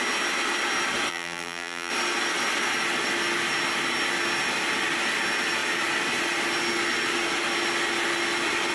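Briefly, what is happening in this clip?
Hoover Onepwr Spotless Go cordless spot cleaner's suction motor running steadily, a constant rush of air with a steady whine, while extracting sprayed and scrubbed cleaning solution from an upholstery stain.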